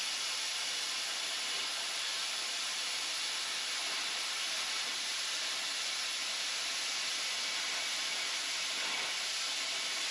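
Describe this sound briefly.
Plasma cutter hissing steadily as its arc cuts through the sheet-steel floor pan of a 1966 Ford Mustang.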